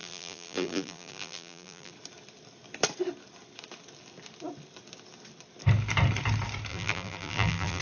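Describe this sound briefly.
Beaten egg and a bread slice frying in a nonstick pan: a steady sizzle and crackle.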